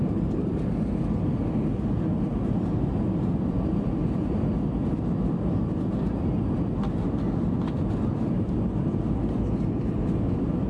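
Steady, even cabin noise inside an Airbus A320 on final approach: engine and airflow noise with the flaps and landing gear extended.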